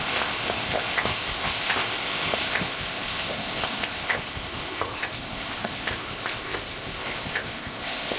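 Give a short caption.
Manganji peppers, eggplant and crumbled hamburger sizzling in a frying pan as they are stir-fried with a wooden spatula.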